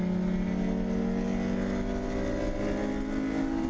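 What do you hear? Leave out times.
Honda Civic EG's swapped K24 inline-four engine heard from inside the cabin, running steadily at cruise.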